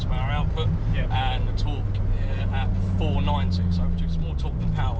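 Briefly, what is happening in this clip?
Dodge Viper GTS's naturally aspirated V10 engine.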